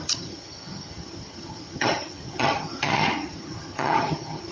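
Hard plastic parts of a 3D-printed snake skull model being handled: a sharp click near the start as a jaw piece comes away, then a few light knocks about two, three and four seconds in as it is set down on a wooden table.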